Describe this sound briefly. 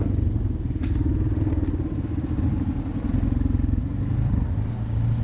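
ATV engine running steadily on a trail ride, its pitch rising and falling a little with the throttle. There are a few short knocks and clatters from the machine going over rough ground.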